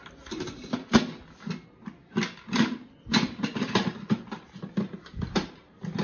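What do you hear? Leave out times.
Lid of a Mealthy MultiPot electric pressure cooker being lowered onto the pot and twisted to lock. It makes irregular knocks, scrapes and clicks of plastic against metal.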